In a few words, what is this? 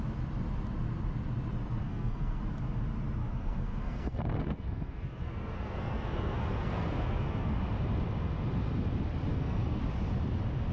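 car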